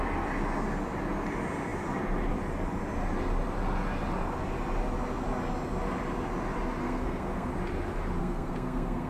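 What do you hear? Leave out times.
Steady low running rumble inside a Disney Skyliner gondola cabin travelling along its cable.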